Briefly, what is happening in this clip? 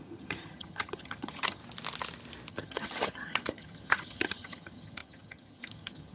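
Cellophane wrapping on a pack of coloured sand tubes crinkling under fingertips and long nails, with irregular clicks and taps.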